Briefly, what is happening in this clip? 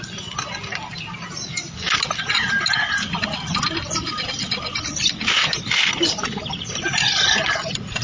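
Scattered metallic clicks and knocks of a pressed-steel oil pan being handled and fitted back against the underside of the engine, with rustling and scraping as it is pushed into place.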